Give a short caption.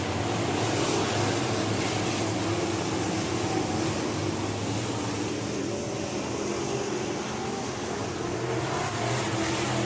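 A pack of dirt-track sport modified race cars running at speed around the oval, their V8 engines making a loud, continuous drone that swells and eases slightly as the cars come past.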